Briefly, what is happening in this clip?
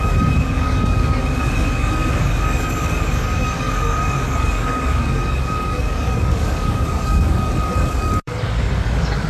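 A machine running steadily with a high whine over a low rumble, fading slowly.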